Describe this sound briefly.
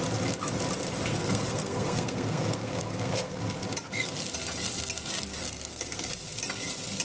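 Chopped onion and garlic sizzling in hot oil in an aluminium pressure cooker, with a metal spatula stirring and scraping the bottom of the pan now and then.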